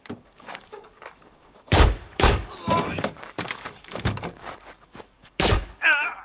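A series of heavy thuds and bangs, the loudest about a quarter of the way in and again about 5 seconds in, with smaller knocks between, then a brief wavering sound near the end.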